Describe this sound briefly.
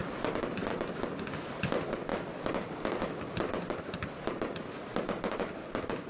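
Wolff Vuurwerk 'Mad Twister' firework battery firing.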